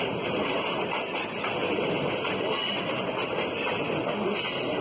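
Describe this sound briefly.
Passenger coach of a moving train, heard from its open doorway: the wheels clatter irregularly over the rail joints over a steady rushing rumble of the running train.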